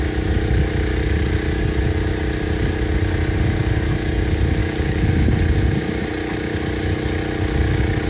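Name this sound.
drone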